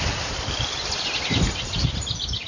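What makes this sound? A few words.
bird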